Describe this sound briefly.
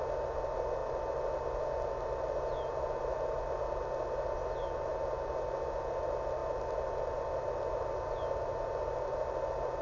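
Steady radio static with a constant tone, from the audio channel of an analog 1.3 GHz FPV video link.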